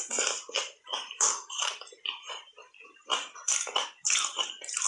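Biting and chewing round ice coated in matcha powder: irregular crunches, with a quick run of louder crunches about two-thirds of the way through.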